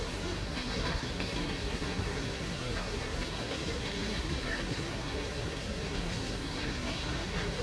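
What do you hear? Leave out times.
CSX coal train's hopper cars rolling past at steady speed: continuous wheel-on-rail noise with no let-up, and a faint thin high squeal now and then.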